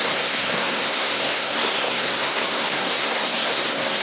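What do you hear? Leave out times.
Man-made garden waterfall: water spilling over rock boulders and splashing into a shallow pool, a steady rushing splash.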